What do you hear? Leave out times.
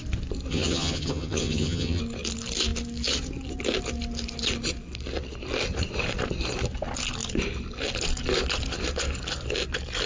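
Close-miked eating sounds: wet chewing and lip smacking of spicy rice with stuffed squid, mixed with fingers squishing and scraping the food together on a banana leaf, in many irregular sharp clicks.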